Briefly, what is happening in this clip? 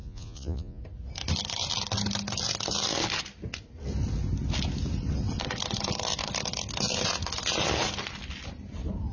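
Car tyre rolling over and crushing a bead-filled plastic Coca-Cola bottle: two long stretches of crackling and crunching.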